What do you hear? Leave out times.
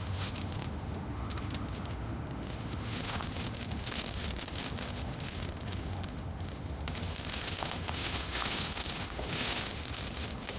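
Leaves and twigs of a Siamese cassia (khi lek) shrub rustling, crackling and snapping as shoots are picked by hand.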